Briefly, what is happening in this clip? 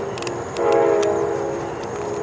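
Train horn sounding in two long blasts, a steady chord of several notes.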